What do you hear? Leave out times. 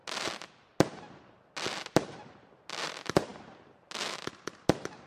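A 57-shot consumer fireworks cake firing.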